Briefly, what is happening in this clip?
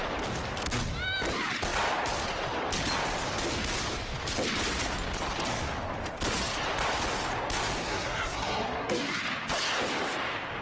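Battle gunfire from a film soundtrack.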